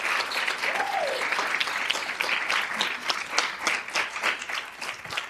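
Audience applauding: many hands clapping, the clapping thinning out and fading toward the end.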